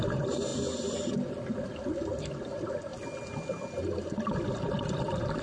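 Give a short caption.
Scuba breathing heard underwater.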